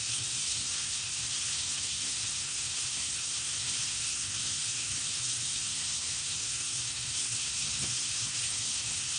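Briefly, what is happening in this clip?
Pork belly slices (samgyeopsal) sizzling steadily in their own rendered fat in a frying pan, an even hiss throughout.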